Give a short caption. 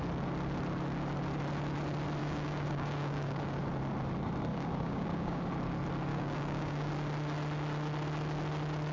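Kawasaki ER-5's parallel-twin engine running at road speed under steady throttle, mixed with wind rushing over the bike-mounted microphone.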